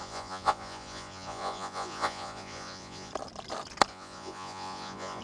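Kitchen knife chopping a red onion on a metal tray: a few irregular sharp taps as the blade strikes the tray, three loudest about a second, two seconds and four seconds in, over a faint steady hiss.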